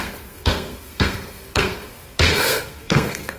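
Footsteps climbing a staircase, a sharp step about twice a second.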